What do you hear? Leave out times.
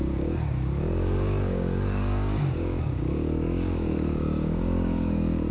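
Enduro dirt bike engine running steadily at trail speed.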